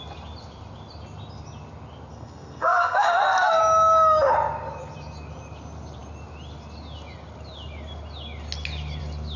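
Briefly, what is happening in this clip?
Roosters crowing.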